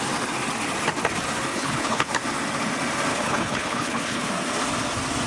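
Ride-on miniature railway train running along the track, heard from on board: a steady rumble with a few sharp clicks.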